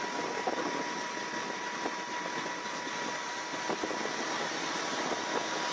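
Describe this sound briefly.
Articulated dump truck's diesel engine running hard, heard as a loud steady rushing noise with a constant whine.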